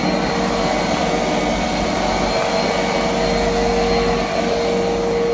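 A steady motor hum with a whir and a constant tone, dipping slightly near the end.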